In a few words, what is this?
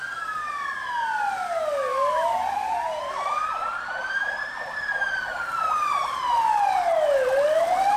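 police siren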